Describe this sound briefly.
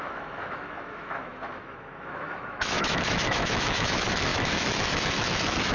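Excavator demolishing a two-story concrete building: a rumbling mix of crashes.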